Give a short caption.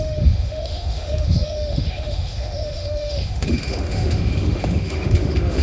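A dove cooing in a quick run of short, soft, low notes over a low rumble.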